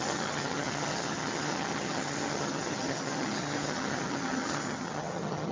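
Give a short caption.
Railway coach running along the track at speed, heard from aboard the train: a steady rumble of wheels on rail with some clickety-clack.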